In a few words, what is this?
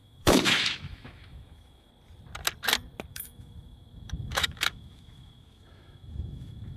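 rifle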